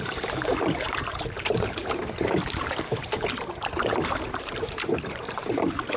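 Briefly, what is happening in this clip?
A small rowing boat being rowed.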